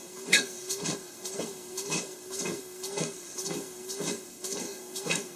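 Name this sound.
footsteps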